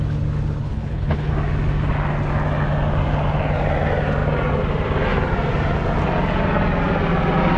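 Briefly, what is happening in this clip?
A helicopter flying past.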